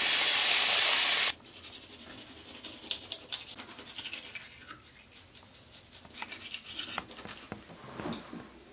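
A loud, steady rushing hiss that cuts off abruptly about a second in, followed by a toothbrush scrubbing teeth in a run of quick, scratchy strokes.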